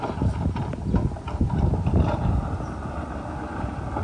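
Garbage truck driving off down the street, its diesel engine running under a rapid, irregular series of clanks and knocks from the rattling body and arm.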